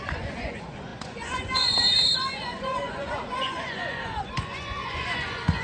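Crowd and players chattering and calling out, with a referee's whistle blown once about one and a half seconds in, a short steady shrill note. Just before the end comes one sharp slap, a volleyball being struck on the serve.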